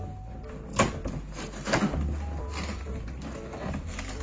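Cardboard shipping box being opened by hand: tape and flaps are pulled and rustled, with a sharp snap about a second in and a few smaller crackles after.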